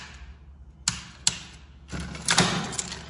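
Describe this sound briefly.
Plastic clicks and clatter of a Notifier NBG-12LX fire alarm pull station being shut and reset with its key, with a key ring jangling: a few sharp single clicks.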